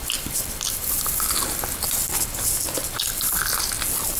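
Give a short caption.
A person chewing and biting food while eating rice with her fingers, close up. There are many short, sharp mouth clicks.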